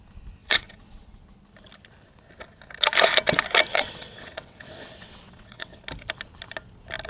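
A single sharp shot from an airsoft rifle about half a second in, then a quick run of metallic clicks and rattling around three to three and a half seconds in, and a few lighter clicks near the end.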